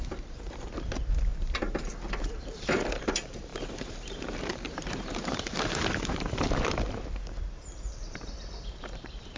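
Rustling and knocking of a cloth bag being handled and lowered by hand, over a steady low rumble. A thin falling whistle comes near the end.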